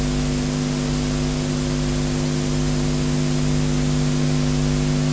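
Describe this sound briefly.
Steady electrical mains hum, a buzz built on the 50 Hz supply, over a constant background hiss.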